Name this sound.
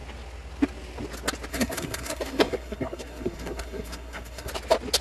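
wood handling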